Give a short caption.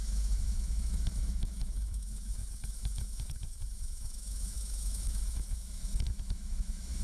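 Racing kart's engine running at speed, heard through an onboard camera, with heavy wind rumble on the microphone and a steady hiss over it.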